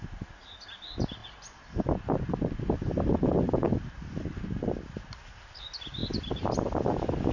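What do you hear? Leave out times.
Small birds chirping faintly over a quiet open-air background.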